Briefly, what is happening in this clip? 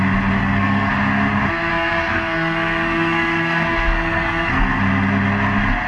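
Remote-control speedboat's motor running under way, with water rushing past the hull, heard from a camera mounted on the boat itself.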